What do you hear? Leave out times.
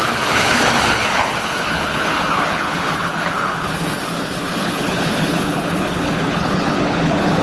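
N700 series Shinkansen running through the station at speed.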